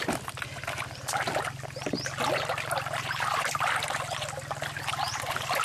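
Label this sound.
water splashing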